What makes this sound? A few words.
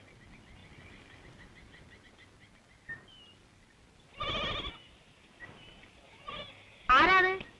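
goat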